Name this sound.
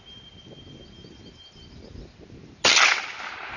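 gunshot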